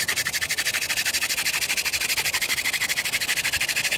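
Elder hand-drill spindle being spun between the palms into a chaga fungus hearth, giving a rapid, rasping squeak that pulses many times a second. This is the warm-up stage of a friction-fire hand drill, before heavier pressure is applied.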